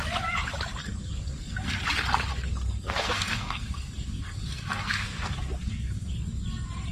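Shallow water splashing and sloshing in irregular bursts as a person wades and works through weed-choked floodwater, over a steady low rumble.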